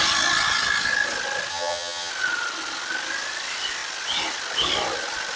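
Jigsaw running and cutting a small circle out of a piece of wood. Its motor whine wavers and dips in pitch about two seconds in, and there are a few short high chirps near the end.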